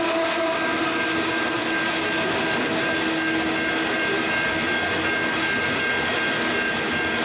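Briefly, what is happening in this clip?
Diesel-hauled coal train passing close by.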